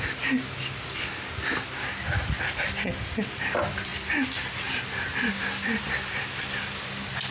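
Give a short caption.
An aspin dog panting and giving a few short whines and grunts as it squirms while being held, with rustling and a few knocks from the handling.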